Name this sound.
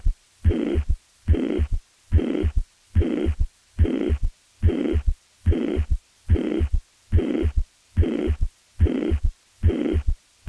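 heart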